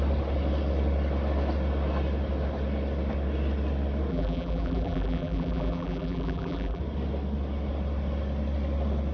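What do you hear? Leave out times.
Humsafar Express train rumbling away down the line.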